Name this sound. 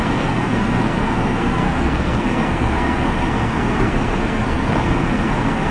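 background noise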